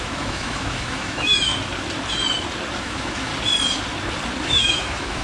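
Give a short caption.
Birds chirping at a backyard feeder.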